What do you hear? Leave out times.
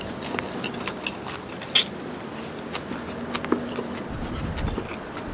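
Close-up mouth sounds of eating noodles: chewing and slurping.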